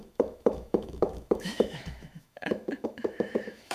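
A quick run of light taps or knocks, about five a second.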